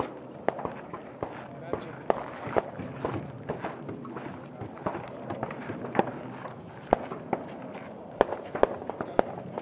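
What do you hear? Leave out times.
Gunfire at a shooting match.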